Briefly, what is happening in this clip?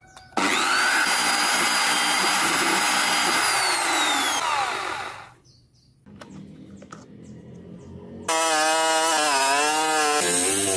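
Work on PVC parts: a run of fast, rhythmic scraping strokes.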